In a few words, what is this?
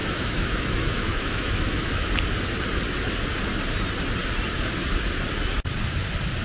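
flowing water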